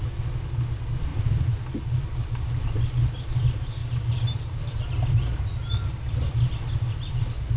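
Low steady rumble with faint, short, high-pitched bird chirps scattered from about three to seven seconds in.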